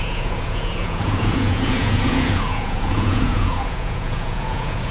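A motor vehicle engine running: a steady low rumble with a fainter whine that wavers up and down in pitch.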